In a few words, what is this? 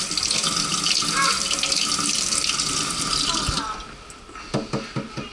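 faucet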